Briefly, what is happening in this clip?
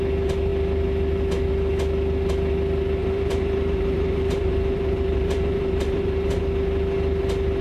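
Cabin sound of a Volvo 7900A Hybrid city bus.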